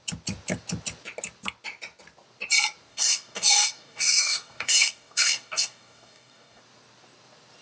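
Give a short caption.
Kitchen knife chopping fresh parsley on a thick wooden chopping block.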